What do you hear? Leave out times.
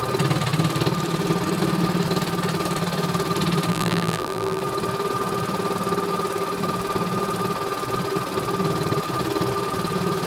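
CNY E900 computerized embroidery machine running a test: rapid steady needle strokes and a motor hum as the hoop carriage moves the frame under the needle.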